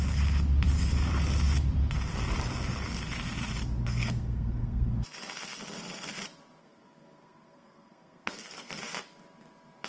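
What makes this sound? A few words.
welding arc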